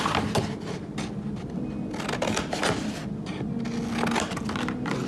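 Scissors snipping through thin paper, a few sharp cuts among the rustle of a paper sheet being handled and turned.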